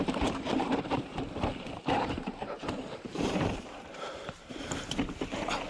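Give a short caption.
Mountain bike descending rocky singletrack: tyres rolling and crunching over loose stones, with frequent sharp knocks and rattles from the bike as it hits rocks.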